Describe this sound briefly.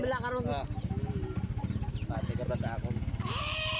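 A small engine running steadily with a fast low pulse, with voices talking over it.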